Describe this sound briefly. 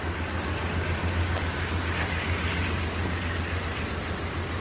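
Diesel locomotive of an Amtrak California passenger train moving away, its low engine drone and the rumble of the wheels on the rails fading steadily.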